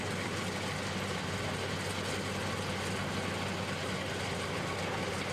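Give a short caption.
LOVOL RG108 combine harvester's diesel engine running steadily under load while the machine cuts rice, a constant engine hum under a broad mechanical rush from the working header and threshing gear.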